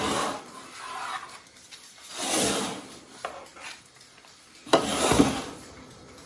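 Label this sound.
spatula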